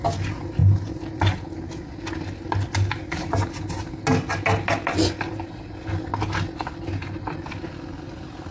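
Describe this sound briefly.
A spatula knocking and scraping in a non-stick wok as fish heads in thick spice paste are stirred and turned.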